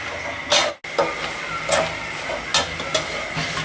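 A metal ladle stirs frying snails and greens in an aluminium pot, scraping and clinking against the pot several times. A faint sizzle sounds underneath.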